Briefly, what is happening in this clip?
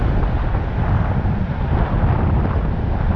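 Wind buffeting a roof-mounted camera's microphone over the steady low rumble of a vehicle driving at speed, with road and traffic noise.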